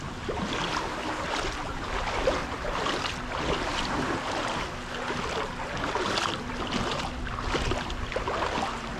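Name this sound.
wading water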